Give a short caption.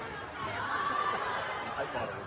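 A volleyball being hit during a rally.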